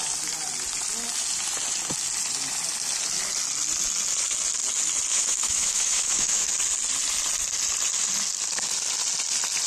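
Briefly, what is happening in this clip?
Whole spice-coated fish frying in a wide metal pan, a steady sizzle.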